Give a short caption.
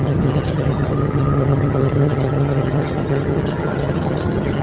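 Steady low rumble of road and engine noise inside a moving vehicle, with a faint whine that slowly rises in pitch.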